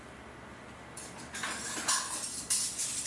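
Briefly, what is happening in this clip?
Needle and thread being drawn through felt in hand stitching.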